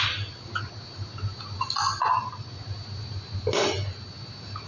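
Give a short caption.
Plastic packaging and a cable being handled: short scattered rustles and clicks.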